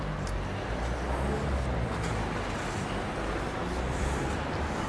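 Street traffic: a motor vehicle running on the road, a steady low rumble with road noise.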